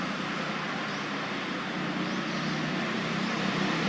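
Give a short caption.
A motor vehicle passing.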